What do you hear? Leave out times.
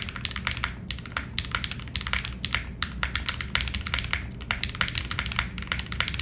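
Typing on a Retro 66 gasket-mounted custom mechanical keyboard fitted with KTT Rose switches: a fast, continuous run of keystroke clacks that starts just after a brief moment of quiet.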